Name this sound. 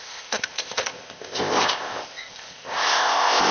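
storage tray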